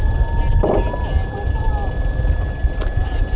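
Distant voices of spectators and crews shouting and cheering, with one louder call about half a second in, over a low, uneven rumble.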